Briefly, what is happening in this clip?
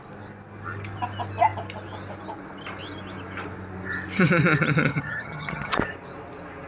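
Small birds chirping over a steady low hum.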